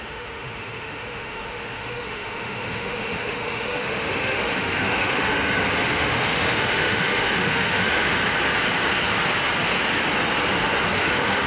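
EN57 electric multiple unit approaching and running past along a station platform, the noise of its wheels and motors growing louder over the first five seconds, then holding steady as the cars go by.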